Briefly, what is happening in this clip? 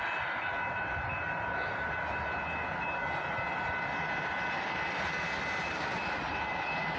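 Distant vehicle noise.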